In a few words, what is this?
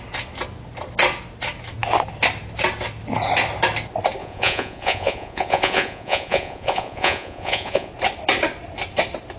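bottle jack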